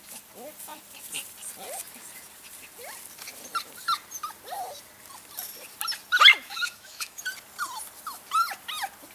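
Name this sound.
puppy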